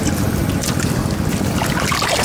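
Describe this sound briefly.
A hand groping in shallow muddy paddy water: faint sloshing and small splashes.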